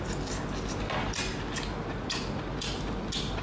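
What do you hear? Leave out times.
Close-up eating sounds: lips and mouth biting and sucking meat out of a large shellfish claw, heard as scattered wet clicks and smacks over a steady low background noise.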